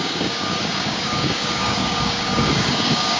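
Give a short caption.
Airbus A321neo's CFM LEAP-1A turbofan engines at taxi power as the airliner taxies past.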